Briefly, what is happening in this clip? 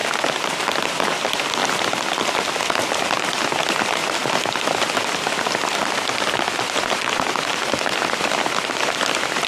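Steady rain falling, with a dense patter of many sharp raindrop taps close by.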